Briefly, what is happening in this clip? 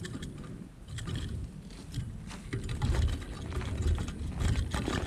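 Irregular small clicks and rattles of a great tit scrabbling and fluttering inside a wooden trap cage with wire bars, over a low rumble.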